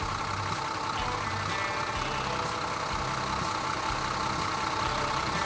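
Tractor engine running steadily with a low rumble as the tractor pulls a loaded trailer.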